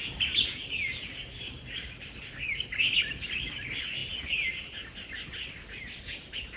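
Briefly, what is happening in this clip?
A chorus of forest birds chirping and calling from the tree canopy, with many short, overlapping calls.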